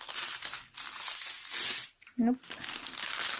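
Small clear plastic bags of diamond painting drills crinkling as they are picked up and shuffled through by hand, in stretches broken by short pauses.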